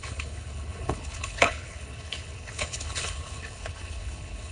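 Dry leaves crackling and rustling as baby macaques move over them, a scatter of small clicks with one louder snap about a second in, over a steady low rumble.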